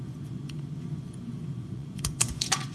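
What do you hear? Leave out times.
Snap-off utility knife blade carving and scraping flakes off a dry, varnish-coated bar of soap: irregular crisp scrapes and cracks as shavings break away, over a steady low hum.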